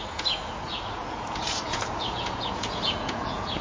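Small birds chirping over and over in the background, with a few faint clicks from the gear-oil tube being handled.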